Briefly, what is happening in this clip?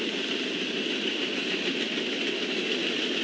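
Freight cars of a mixed freight train rolling past at steady speed, a constant noise of steel wheels running on the rails.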